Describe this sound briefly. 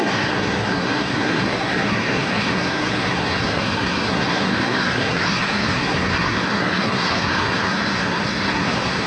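Coal train's freight cars rolling past in a steady rumble of wheels on rail.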